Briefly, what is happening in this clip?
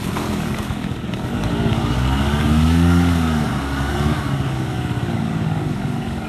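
Bajaj Chetak scooter's two-stroke engine revving.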